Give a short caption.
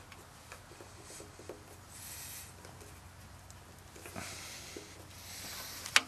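Hands working a rubber fuel line and its fittings on a small engine.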